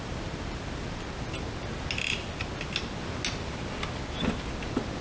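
Light clicks and taps of small metal power-feed parts being handled and fitted by hand: a short cluster about two seconds in, then single ticks roughly every half second.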